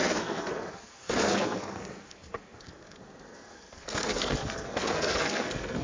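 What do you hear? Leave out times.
Downhill mountain bike riding past on a dirt trail: tyres crunching over loose dirt and gravel and the bike rattling. It comes in rushing surges.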